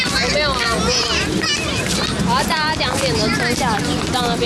仁愛公園, Yonghe Dist., New Taipei City - in the Park
Children, In Park
Sony Hi-MD MZ-RH1 +Sony ECM-MS907
New Taipei City, Taiwan, 30 June 2011